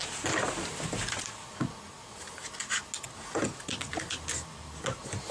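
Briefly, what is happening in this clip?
Wooden jig parts being handled and fitted on a miter saw's metal table: scattered clicks, knocks and taps of wood on wood and metal.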